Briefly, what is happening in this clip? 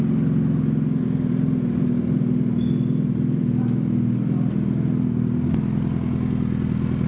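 Suzuki Hayabusa's inline-four engine running steadily at low revs, an even drone with no revving.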